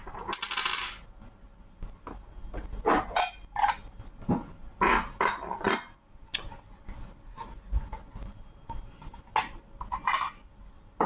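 Airbag control module housing being pried apart by hand: a run of sharp clicks, knocks and clatters of hard casing parts, with a short scraping rasp about half a second in.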